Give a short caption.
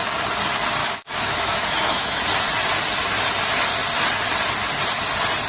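Eggplant, sausage slices and shiso leaves sizzling in a hot frying pan as they are stir-fried with chopsticks.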